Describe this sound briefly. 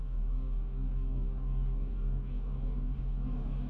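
Car being driven: the engine runs steadily under a heavy low road rumble.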